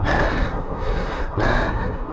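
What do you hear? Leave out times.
A cyclist breathing hard into the microphone while pedalling uphill.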